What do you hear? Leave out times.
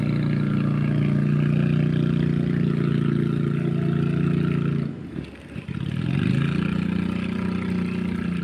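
A small engine running steadily.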